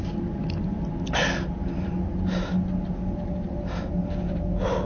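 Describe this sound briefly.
A person's short, sharp breaths.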